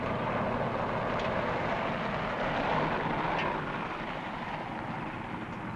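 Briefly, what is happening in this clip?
Car engine and driving noise on an old film soundtrack.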